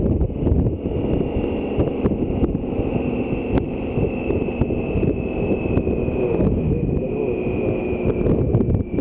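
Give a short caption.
Wind rushing and buffeting over the microphone of a BMW K1600 GTL motorcycle at cruising speed, with its inline-six engine running underneath. A faint high whine sits above the noise, drifting slowly in pitch.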